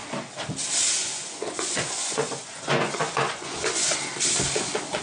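Decorative sand being poured through a funnel into a plastic bottle: a soft hiss with scattered clicks and taps on the plastic, and one sharp knock about three seconds in.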